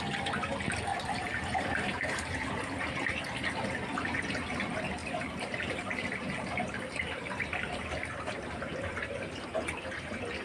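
Water draining out of the bottom outlet of a plastic catfish-rearing bucket, pouring steadily and splashing onto the floor, with scattered drips as the bucket is nearly empty.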